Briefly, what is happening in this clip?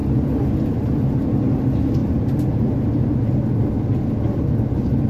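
ZiU-682 trolleybus on the move, heard from inside.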